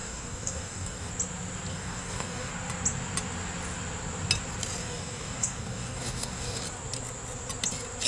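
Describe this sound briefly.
Honeybees humming steadily around an open Langstroth hive, over a steady high-pitched insect drone. A metal hive tool scrapes and clicks against the wooden frames.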